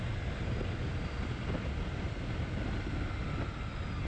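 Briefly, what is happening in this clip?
Motorcycle riding at road speed: a steady rush of wind on the microphone over the engine's drone, whose pitch rises and falls now and then with speed.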